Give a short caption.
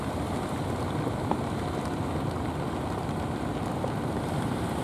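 Steady wash of surf on a rough sea, mixed with wind.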